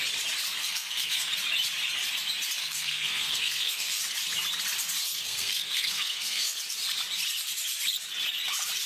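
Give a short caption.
Two budgerigars chattering, a continuous high twitter full of small clicks, with paper folders rustling under them.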